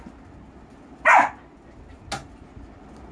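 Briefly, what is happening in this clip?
German Shepherd puppy barking: about ten short, sharp barks, some in quick pairs.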